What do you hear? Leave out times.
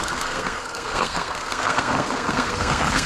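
Mountain bike riding down a rough trail: tyres on dirt and rock, with dense rattling and clicking from the bike.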